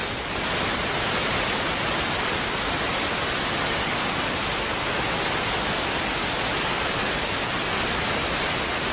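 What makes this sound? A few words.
hiss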